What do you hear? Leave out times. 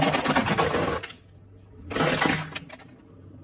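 Plastic toy motorcycle crackling and snapping as a car tyre rolls onto it and crushes it, in four bursts of cracking.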